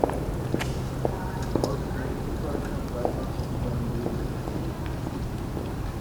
Berlin: Vermessungspunkt Friedel- / Pflügerstraße - Klangvermessung Kreuzkölln ::: 12.10.2011 ::: 02:38
Berlin, Germany, 12 October 2011